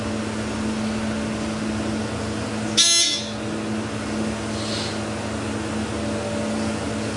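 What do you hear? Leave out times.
ThyssenKrupp passenger elevator running as the car rises, a steady hum from its drive.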